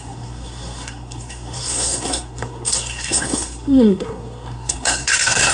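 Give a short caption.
Udon noodles being slurped up from chopsticks in a few wet, sucking bursts, with small clicks of utensils against the bowl.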